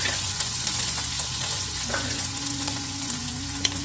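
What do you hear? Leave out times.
Roughly chopped ginger and garlic frying in hot oil in a wok: a loud sizzle starts sharply as they hit the oil and slowly eases, with a few sharp pops.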